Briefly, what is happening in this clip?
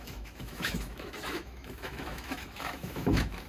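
A large cardboard speaker box being rolled over and handled on the floor: a run of cardboard scrapes, rubs and knocks.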